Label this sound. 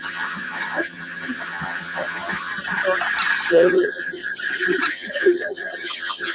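wildebeest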